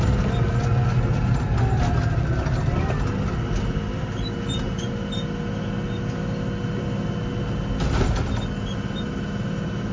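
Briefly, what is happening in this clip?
Komatsu WA100 wheel loader's 4.9-litre diesel engine running, its pitch rising and falling as it revs.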